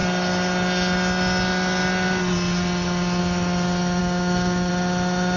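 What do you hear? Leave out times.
Go-ped scooter's small two-stroke engine revving hard under way.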